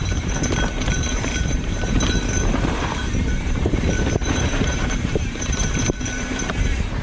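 Mountain bike rolling over a rough dirt and rock trail: a steady low rumble with constant small rattles, clatters and knocks from the bike.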